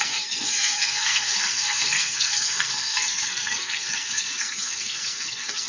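Garlic cloves frying in hot oil in a clay pot, a steady sizzle.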